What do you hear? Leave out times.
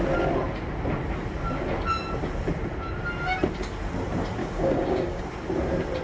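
Kintetsu 1021 series train running, heard from inside the car.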